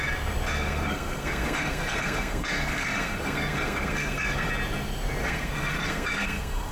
from/behind window, Mladinska, Maribor, Slovenia - lentil soup
16 October 2014